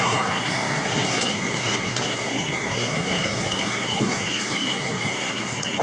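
Crickets chirping in short, regular groups about twice a second over faint room tone, with a couple of faint clicks.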